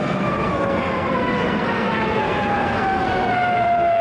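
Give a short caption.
Lockheed TF-104 Starfighter's J79 turbojet flying past with its howl: a strong whistling tone over broad jet noise, falling steadily in pitch as the jet passes.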